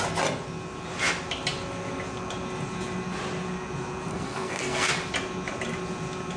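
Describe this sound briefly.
Short handling clicks and scrapes, about six in all, as thin wire is wrapped and twisted around a door coil spring held compressed in a bench vise, over a steady background hum.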